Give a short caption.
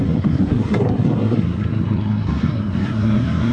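Benelli TRK 502 X's parallel-twin engine running under way.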